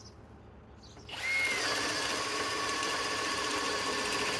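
Master Force Boost cordless hammer drill starting about a second in and running steadily in low gear (speed one), boring a 1 3/8-inch spade bit through a wooden board. Near the end there is a sharp knock, and the motor's pitch rises a little.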